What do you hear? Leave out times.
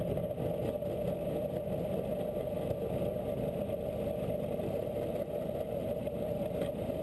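Rail-mounted golf cart travelling along a railway track.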